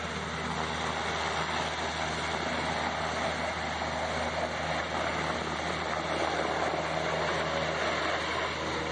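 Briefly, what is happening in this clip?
UH-60 Black Hawk helicopter hovering low over water with a fire bucket slung beneath: the main rotor and twin turboshaft engines make a steady low hum with several tones under a rushing downwash noise.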